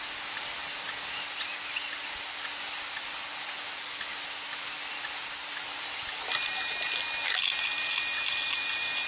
Sound effects > Objects / House appliances
Modern Washing Machine Process Overview
Full BEKO B5WFT78410W cycle sped up from 2h 54m 22s to 3m 30s and Normalized/Limiter-ed in Audacity. The purpose is to have a visual and audible representation of an entire washing program in a compressed form. The original is imperfect with me entering the room and shuffling about a few times. My favorite part is probably the down-howl around #3:19
laundry, washing-machine